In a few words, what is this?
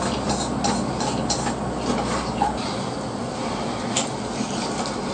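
chopsticks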